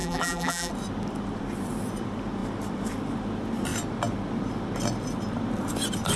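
Chef's knife chopping fresh ginger on a wooden chopping board, the blade knocking sharply on the wood. There are three quick strikes at the start, a few scattered ones in the middle and another quick run near the end.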